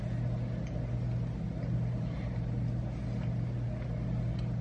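Kitchen range hood exhaust fan running with a steady low hum, with a few faint clicks as a shrimp is chewed.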